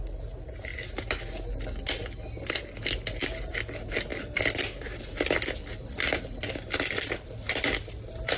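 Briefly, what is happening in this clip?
A hand-twisted glass spice grinder grinding.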